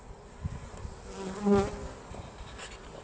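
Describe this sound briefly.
Honeybees buzzing at a hive entrance.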